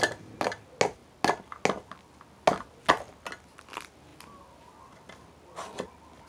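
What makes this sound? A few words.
drum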